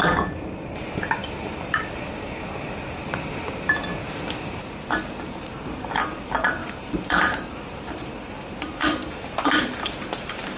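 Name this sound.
gas stove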